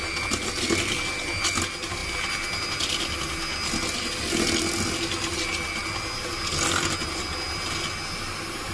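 National electric hand mixer running steadily, its beaters creaming butter, sugar and egg in a stainless steel bowl, with a steady high motor whine. The beaters knock against the bowl now and then.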